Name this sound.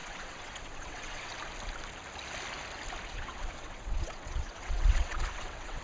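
waves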